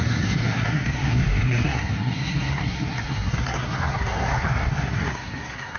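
Low, steady hum of a motor vehicle's engine that slowly fades, with wind on the microphone.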